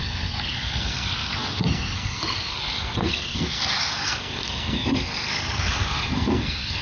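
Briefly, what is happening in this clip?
Radio-controlled off-road race cars running laps on a dirt oval.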